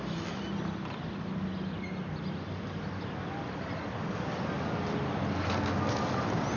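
Street ambience: a steady hum of city traffic, with a couple of faint clicks near the end.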